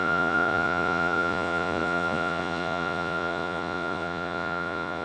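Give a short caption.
Alstom Citadis 302 tram running through a curve and moving away, its wheels giving a steady high-pitched squeal over the rumble of wheels on rail.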